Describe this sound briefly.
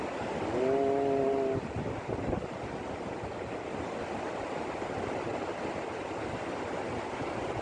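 Akiu Great Falls pouring into its plunge pool: a steady rush of falling water.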